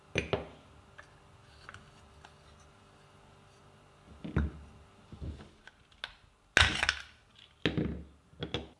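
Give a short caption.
Small rusty metal parts of an antique Peugeot Frères coffee grinder handled and set down: scattered metal-on-metal clinks and knocks.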